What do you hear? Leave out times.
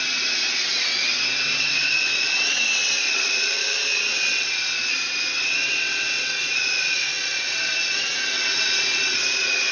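Electric motor and rotor whine of a small T642C toy RC helicopter in flight.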